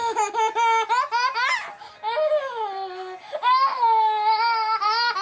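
A baby squealing with laughter: a run of long, high-pitched wavering shrieks and giggles.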